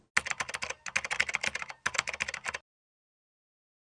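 Rapid computer-keyboard typing, a quick run of key clicks in three bursts over about two and a half seconds, cutting off suddenly.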